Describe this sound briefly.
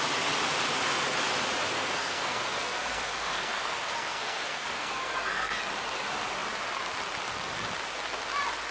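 Rain falling and floodwater running across a flooded street.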